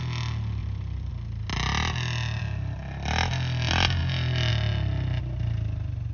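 Royal Enfield Bullet 350's single-cylinder engine running through a freshly fitted aftermarket C-bend pipe and silencer, revved twice: about two seconds in and again around three and a half seconds.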